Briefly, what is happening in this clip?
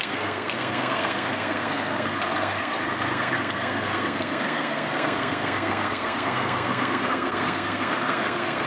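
Twin-shaft shredder running, its rotating cutter discs crunching and tearing plastic dolls and doll hair: a steady grinding noise under a low pulsing hum, with frequent small cracks.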